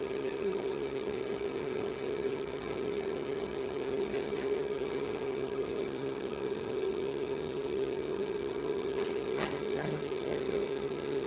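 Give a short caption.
Steady machine hum on one unchanging note, with fainter higher tones over it and one brief click late on.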